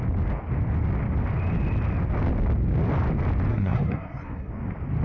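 Heavy wind buffeting a helmet-mounted camera's microphone at speed, over the RAM AM.TWO downhill mountain bike's tyres rumbling on a dirt trail, with frequent knocks and rattles as the bike hits bumps. The noise drops briefly about four seconds in, then picks up again.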